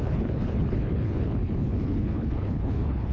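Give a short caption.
Steady wind rush on the camera microphone over a BMW R1150R's flat-twin engine running at a steady road speed.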